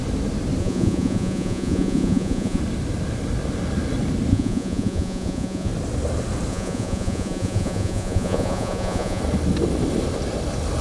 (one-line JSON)
{"title": "hohensaaten/oder: groyne - the city, the country & me: drift ice", "date": "2016-01-04 13:56:00", "description": "oder river freezing over, pieces of ice mutually crushing each other\nthe city, the country & me: january 4, 2016", "latitude": "52.87", "longitude": "14.15", "altitude": "2", "timezone": "Europe/Berlin"}